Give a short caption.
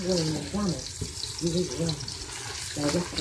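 Chunks of meat frying in fat in a stainless steel pot, sizzling steadily, stirred and turned with a silicone spatula.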